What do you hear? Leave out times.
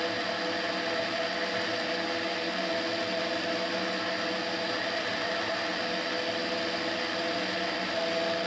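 Tetras ultralight aircraft's engine and propeller running at a steady pitch in flight, with the rush of air over an outside-mounted camera.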